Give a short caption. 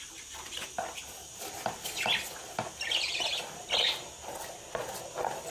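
Budgerigars chirping and chattering in short, repeated calls, with scattered sharp clicks and knocks throughout.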